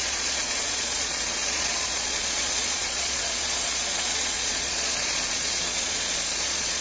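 Wire-feed welding arc on steel plate, a steady sizzling hiss as the bead is run.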